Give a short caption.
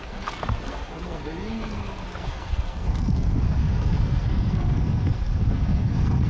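Wind buffeting the microphone over choppy water lapping at a small boat's hull.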